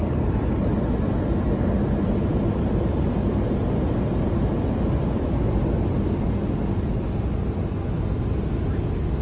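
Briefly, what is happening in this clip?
Cabin noise inside a Cessna 208 Caravan in flight.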